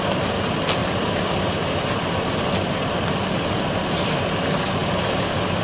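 Pickup truck engine idling steadily in the background, with a few faint light clicks and steps in the grass.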